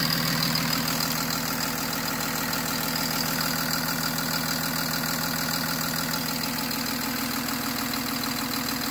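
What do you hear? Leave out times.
2011 Cummins ISB 6.7-litre inline-six turbodiesel idling steadily, heard close up with the hood open.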